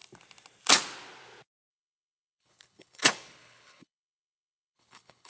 arrow and bow in one
arrow, noise, bow, swoosh